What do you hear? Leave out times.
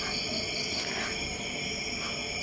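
A metal spatula scraping and stirring thick beetroot pickle in a wok, faint short scrapes a few times, over the steady chirping of crickets.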